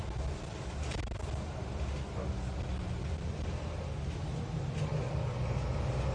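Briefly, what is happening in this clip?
Cabin noise of a moving city bus: a steady low rumble of engine and road.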